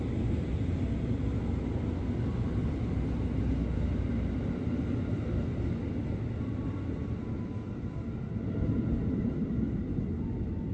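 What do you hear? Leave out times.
JR 205-series electric commuter train rolling slowly along the platform: a steady rumble of wheels and traction equipment with faint motor tones.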